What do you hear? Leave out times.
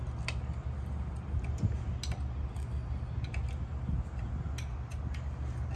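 Scattered metallic clicks and clinks, as of hand tools handled on a diesel engine, over a steady low hum.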